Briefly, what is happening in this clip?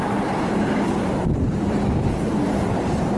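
Keihan 1000-series seven-car electric train passing through the station at speed close by: a loud, steady rush of wheels and running gear.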